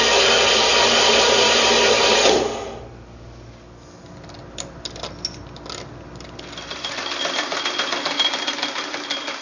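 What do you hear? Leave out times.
Metal lathe running, with a fast irregular clatter from its noisy headstock gears.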